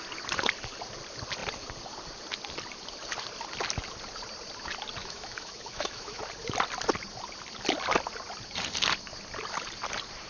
En descendant le Riou, les pieds dans l'eau
Provence-Alpes-Côte dAzur, France métropolitaine, France, 19 July 2020, ~18:00